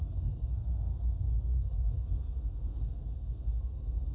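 Low, unsteady rumble of a taxiing jet airliner's engines heard across the airfield.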